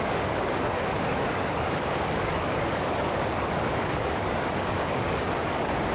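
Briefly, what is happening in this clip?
Shallow river rushing steadily over and between rocks in small white-water rapids, an even, unbroken noise.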